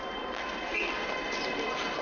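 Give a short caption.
Busy street ambience: indistinct voices of people talking over a steady background of noise.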